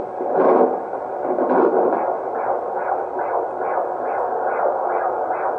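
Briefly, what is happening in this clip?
A handheld fetal Doppler is playing a 17-week baby's heartbeat through its speaker.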